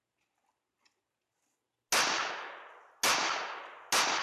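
Three pistol shots about a second apart, the first about two seconds in, from a Taurus 24/7 G2 handgun; each shot trails off in a long echo.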